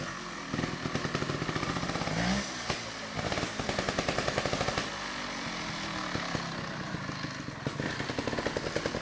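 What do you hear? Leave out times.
Trial motorcycle engine worked at low speed over rocks.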